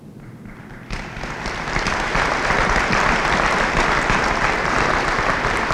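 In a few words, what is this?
audience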